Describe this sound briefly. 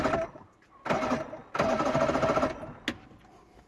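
Johnson V4 two-stroke outboard's electric starter cranking the engine in three short bursts.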